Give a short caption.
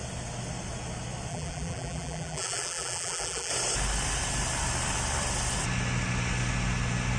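Heavy S-400 launcher trucks' engines running, with a steady hiss over a low hum.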